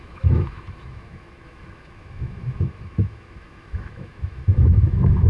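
Low thumps and rumbling from a paddled inflatable kayak, picked up by a camera on its bow, building near the end to a louder burst of knocks and splashy clicks.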